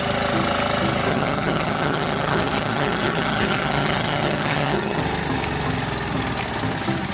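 Engine of a Kohler 10 hp walk-behind power tiller running steadily under load as its rotary tines and ridger work the soil.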